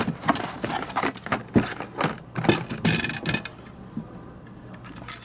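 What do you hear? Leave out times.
Hands handling 25 mm snap-off cutter knives and their clear plastic blister packs: crinkling plastic with quick clicks and taps, in several bursts with short pauses between.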